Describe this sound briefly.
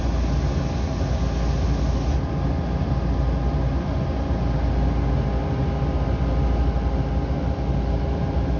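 Schmidt Swingo 200+ compact street sweeper running steadily, with a low rumble and several steady tones.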